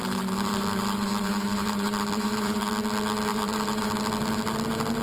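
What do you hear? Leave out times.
Steady hum of a radio-controlled aircraft's motor and propellers heard from the onboard camera.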